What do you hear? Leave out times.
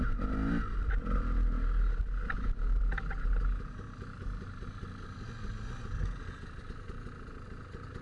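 Dirt bike engine revving up and down as it is ridden over rough ground, with rattle and scraping from the bike.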